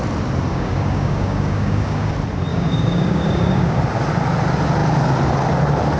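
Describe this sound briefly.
Road traffic running past steadily.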